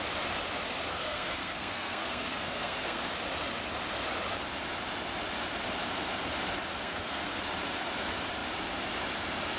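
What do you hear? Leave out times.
The Krimml Waterfalls, a high alpine waterfall, give off a loud, steady rush of falling water and spray.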